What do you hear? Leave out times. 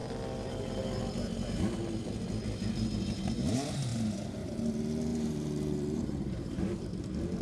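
Race car engines idling steadily, with several short throttle blips that rise and fall in pitch.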